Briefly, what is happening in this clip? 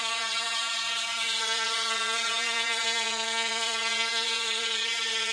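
Cox Baby Bee .049 two-stroke glow (nitro) model engine running at full speed, a loud, high-pitched steady whine.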